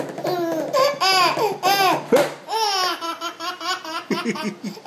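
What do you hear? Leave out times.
A baby laughing hard in repeated bursts of high, bouncing belly laughs.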